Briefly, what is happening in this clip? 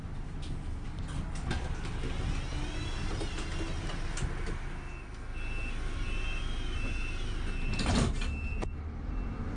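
Van Hool A300 city bus heard from inside, its engine rumbling steadily while it stands at a stop.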